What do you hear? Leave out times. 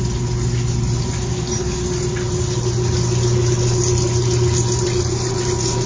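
Steady deep hum of hydroelectric generating-station machinery.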